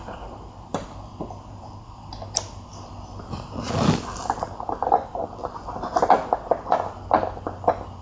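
Small plastic clicks and taps from a license plate light being pried out of its recess in a car's trunk lid, unplugged, and an LED replacement unit snapped into place with the fingers. There is a short brushing rustle about three and a half seconds in, then a quick run of small clicks, over a faint low hum.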